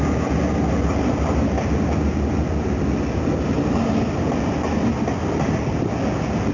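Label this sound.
train horn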